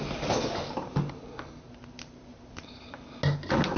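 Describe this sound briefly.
Scattered clicks, knocks and rustling handling noise.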